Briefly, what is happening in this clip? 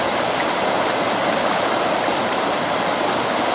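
A creek in flood, its muddy floodwater rushing steadily past in a constant, even wash of noise.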